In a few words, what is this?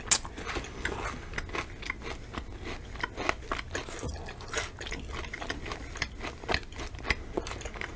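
chewing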